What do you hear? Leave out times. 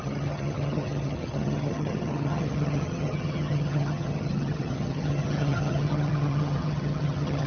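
Motorcycle engine running steadily while riding in slow traffic, with road noise.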